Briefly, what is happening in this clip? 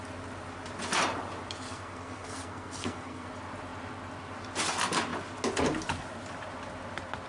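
A frying pan knocking and scraping against a gas hob's grate as it is moved, a few sharp clicks and clunks.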